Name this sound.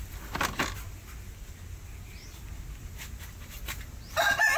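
rooster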